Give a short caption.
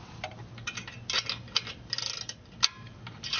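Irregular metallic clicks and clinks of a hand tool working the clamp on a turbo downpipe loose.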